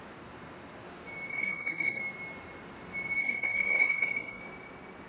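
Two long, steady high-pitched squeals, each about a second and a half, with a short gap between them, over steady city street noise.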